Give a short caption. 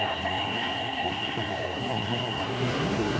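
Electric commuter train going by close at hand. A motor whine rises in pitch as it builds up, and the train's rumble grows loud.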